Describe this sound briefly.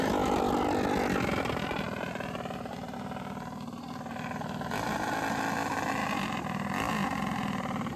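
Small minibike engines idling, with revs rising and falling.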